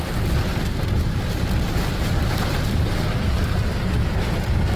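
Heavy rain beating on a car's roof and windshield, heard from inside the cabin: a steady hiss over a deep rumble.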